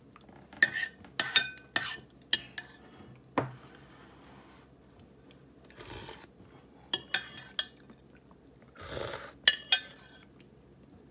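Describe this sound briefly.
Metal spoon clinking and scraping against a white ceramic bowl in sharp, irregular strokes, scooping up the last of the frozen soft-persimmon pulp. A few longer, noisier sounds come in between the clinks.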